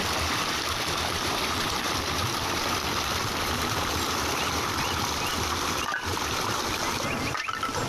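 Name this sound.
flowing water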